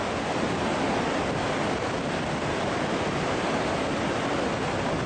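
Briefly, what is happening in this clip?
Loud, steady roar of Khone Phapheng Falls on the Mekong: wide cascades and rapids of churning water pouring over rock ledges.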